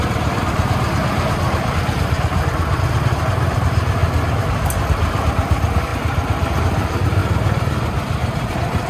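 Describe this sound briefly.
Single-cylinder diesel engine of a công nông farm truck, rated 24 hp, running under load as the truck hauls sand. It holds a steady low drone.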